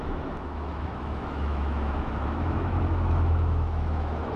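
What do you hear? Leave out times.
City street traffic: car engines running and accelerating past.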